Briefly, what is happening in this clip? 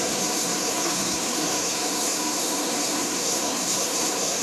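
Paint spray gun hissing with compressed air as it atomises paint onto a car body.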